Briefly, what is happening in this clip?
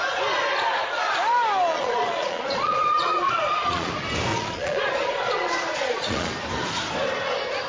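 Basketball game in an echoing gym.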